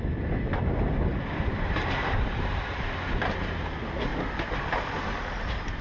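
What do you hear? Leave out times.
Class 141 Pacer railbus passing close by: the low rumble of its engine and the clatter of its four-wheeled underframe, with irregular sharp knocks from the wheels over the rail joints.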